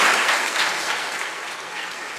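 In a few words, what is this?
applause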